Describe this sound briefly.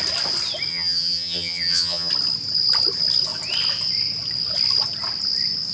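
Swampy river ambience: insects keep up a steady high-pitched drone while birds chirp and call on and off. Light water splashes and drips come and go.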